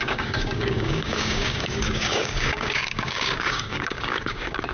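Ice skate blades scraping and carving across outdoor ice, with repeated sharp clacks of hockey sticks hitting the puck and the ice.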